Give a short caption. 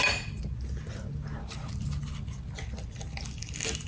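Close-up eating sounds of a crisp lettuce wrap filled with chicken: a string of small crisp crunches.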